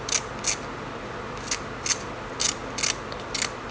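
Hobby knife blade scraping around the edges of a two-speed gearbox's clutch shoes in short, faint strokes, about ten at roughly two a second. The blade is radiusing and deburring the shoe corners so that they cannot touch the housing.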